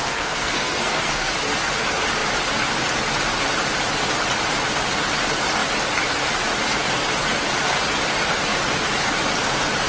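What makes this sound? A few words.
rain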